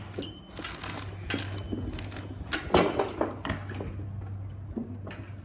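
Polystyrene foam tray of a chemistry kit being slid and lifted out of its cardboard box: scraping and rustling of foam against cardboard, with small parts clicking and rattling in the tray. The loudest knock comes about two and a half seconds in.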